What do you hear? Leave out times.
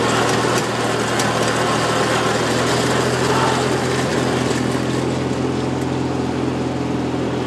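Ride-on mower or garden tractor engine running steadily while grass is cut and blown into a collector hopper.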